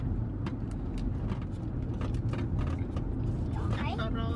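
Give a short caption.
Steady low road and engine rumble inside a moving car's cabin.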